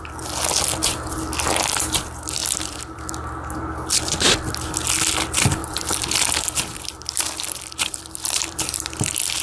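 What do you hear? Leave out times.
Red slime packed with clear beads being squeezed and kneaded by hand, making dense crunching and crackling with many sharp little pops.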